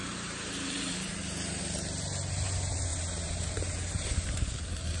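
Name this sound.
SUV engine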